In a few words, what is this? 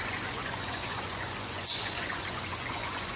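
monkey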